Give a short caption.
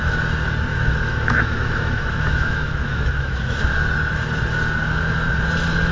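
Side-by-side UTV engine running steadily while driving along a trail, heard from on board.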